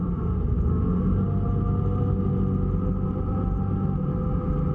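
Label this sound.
ATV engine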